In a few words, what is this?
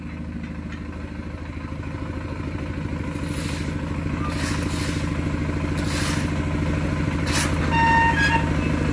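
diesel engine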